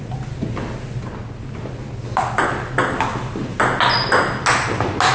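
Table tennis rally: the celluloid-type ball clicking sharply off paddles and bouncing on the table. Faint ticks at first, then from about two seconds in, a quick run of crisp hits, about two to three a second, some with a short ringing ping.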